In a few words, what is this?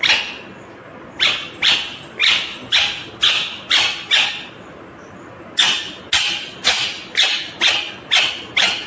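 parakeet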